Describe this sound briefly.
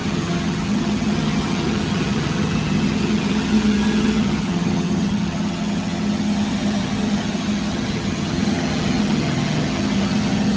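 Pickup truck engine running steadily at raised speed on a chassis dynamometer, its pitch holding with small dips and swells rather than climbing as in a full pull.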